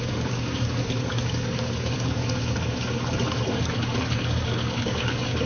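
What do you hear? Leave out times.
Bathtub faucet running into a filling tub: a steady rush of water pouring into the bathwater, with a low hum beneath it.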